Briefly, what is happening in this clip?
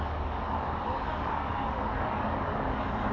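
Steady rumble of road traffic and vehicle engines.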